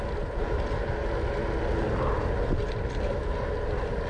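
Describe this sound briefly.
Wind rushing and buffeting over the microphone of a chest-mounted camera on a moving bicycle, with a steady hum underneath.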